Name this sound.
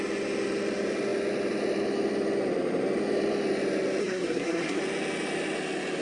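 RC vehicle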